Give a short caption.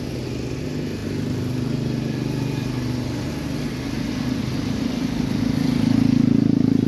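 Motor vehicles, including motorcycles, running past on a street.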